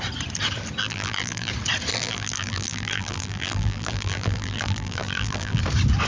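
French bulldog walking on a concrete sidewalk, breathing and snuffling, with its claws ticking irregularly on the pavement; the sound gets heavier in the second half as it trots.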